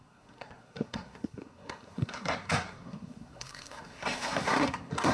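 Hands moving a doll around a plastic toy dollhouse: scattered light plastic clicks and knocks, with a few rustling swishes of handling.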